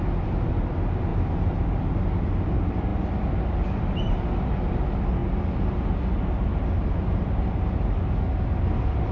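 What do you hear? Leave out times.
A small passenger ferry's engine running underway: a steady low rumble with a faint even hum, under a haze of wind and water noise on the open deck.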